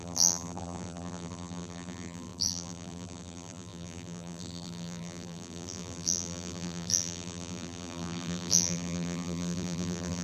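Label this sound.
bird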